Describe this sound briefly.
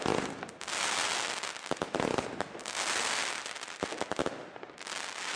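500-gram double-deck firework fan cake (Nordlicht 'Krawall') firing: rapid shots one after another under dense crackling from its crackling-star bursts.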